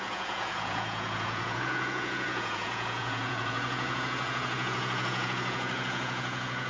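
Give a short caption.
Mazda BT-50 ute driving on a dirt and sand track: the engine hums under a heavy rush of tyre and wind noise.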